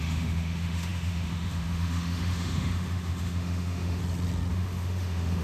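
Kubota rice combine harvester's diesel engine running at a steady speed, with a second combine's engine running alongside.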